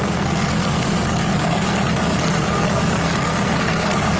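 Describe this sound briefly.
CAC Boomerang fighter's Pratt & Whitney Twin Wasp radial engine idling steadily after start-up, a deep even running note with a thin high whine over it.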